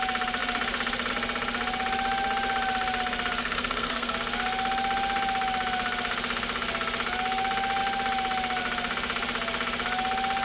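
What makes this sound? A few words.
siren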